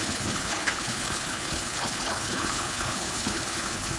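Spinach and mutton curry sizzling steadily in a pot as it fries, with one light tap about half a second in.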